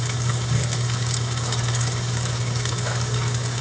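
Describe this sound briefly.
Sausages and pancake batter frying on a griddle: a steady sizzle with fine crackles. A low steady hum sits underneath.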